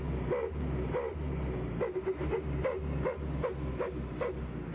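A dog barking repeatedly, about two short barks a second, over a steady low hum.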